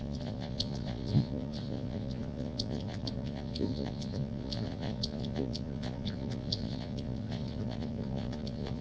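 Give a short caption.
English bulldog chewing and biting at a rubber balloon: irregular sharp clicks of teeth on the latex, over a steady low hum.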